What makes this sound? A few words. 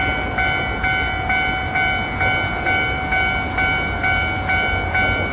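level crossing bell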